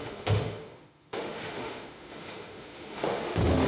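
Two grapplers in jiu-jitsu gis moving and falling on foam mats: a thump about half a second in, shuffling of bodies and cloth, then a heavy thud near the end as the partner is dropped onto his back. A steady low hum runs underneath.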